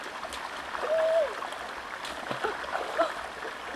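Stream water running steadily, with one short pitched call about a second in and a few faint brief chirps later.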